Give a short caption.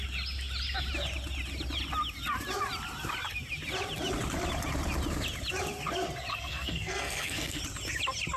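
A flock of free-ranging chickens clucking on and off, over a constant scatter of high, short peeps.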